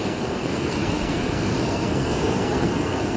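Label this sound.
ocean waves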